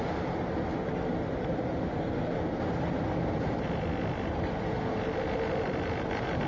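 Steady low rumble with wind buffeting the microphone, under a faint, even drone from the passing general cargo ship.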